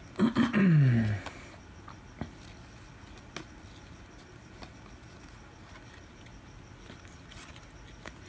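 Trading cards being handled and leafed through, faint soft clicks and rustles scattered through. Near the start, a loud brief vocal sound that falls in pitch.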